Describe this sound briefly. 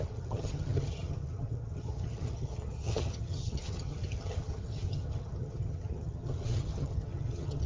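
A truck's engine running and its tyres on a concrete road, heard from inside the cab as a steady low drone while it drives slowly along.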